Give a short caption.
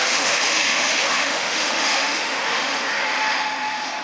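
ATR 72 twin-turboprop airliner on landing approach passing low overhead.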